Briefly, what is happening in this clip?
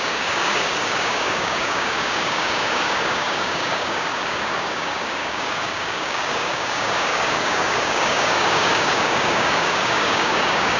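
Gentle waves washing onto a beach.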